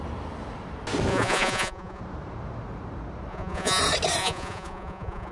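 A man coughing hard in three harsh fits about two seconds apart, the last running on as the sound ends.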